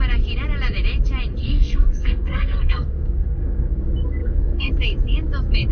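Low, steady rumble of a car driving on a city road. A voice talks over it for about the first three seconds and again near the end.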